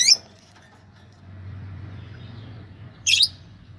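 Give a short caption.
Budgerigars giving short, sharp chirps.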